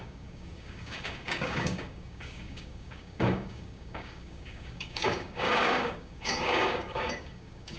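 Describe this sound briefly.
Wall cabinet doors and seasoning bottles, jars and cans being handled: a string of knocks, clinks and clatters as the containers are taken down from the shelf and set on the counter.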